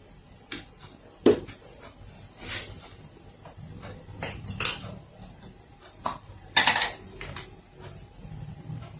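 Handling noise from a PCP air rifle with scope and bipod being lifted and moved: scattered light clicks and knocks of its metal and wooden parts, a sharp click about one and a half seconds in and the loudest, a short clatter, about six and a half seconds in.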